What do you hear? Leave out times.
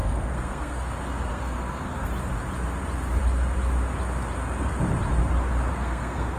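Outdoor ambience: a steady background hiss with uneven gusts of low rumble from wind buffeting the microphone.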